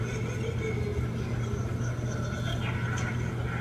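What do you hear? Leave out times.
A video's soundtrack played through a speaker and picked up by a microphone in the room: a steady low hum and hiss with faint wavering higher tones over it.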